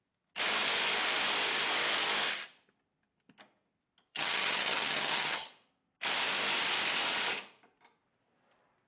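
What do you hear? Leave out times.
Power tool driving a socket on a universal joint at a car's strut rod nut, run in three loud bursts.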